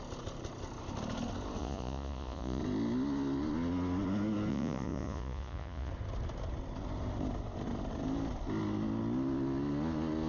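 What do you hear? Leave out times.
Off-road motorcycle engine under way, its revs climbing and dropping again and again as the rider accelerates and eases off along a dirt trail.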